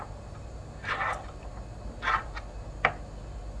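Soft, scratchy rustles of dry sphagnum moss being packed by hand around an orchid's roots in a small plastic pot: a few brief bursts, with a sharp click about three seconds in.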